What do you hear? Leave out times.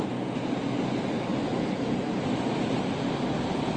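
Vintage air-cooled VW bus driving at road speed: a loud, steady mix of engine, tyre and wind noise that holds even with no change.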